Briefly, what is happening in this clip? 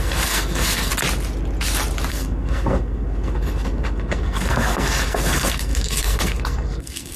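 Paper and plastic packaging rustling and crinkling in irregular bursts, with a paper mailing envelope being torn open and its plastic-wrapped contents handled.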